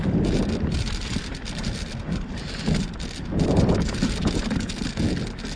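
Bicycle tyres rolling and crunching over a dirt trail in uneven surges, with wind buffeting the microphone.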